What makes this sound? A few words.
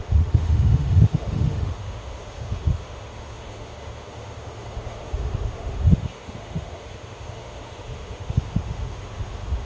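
vehicle engine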